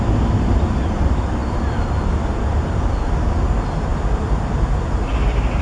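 Steady outdoor background noise: a low rumble under a faint hiss, with a few faint high chirps in the first half.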